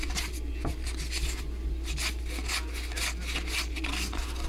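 2020 Topps Heritage baseball cards sliding and rubbing against one another as a stack is flipped through by hand: a string of short, irregular swishes, with a sharper tick about a second in.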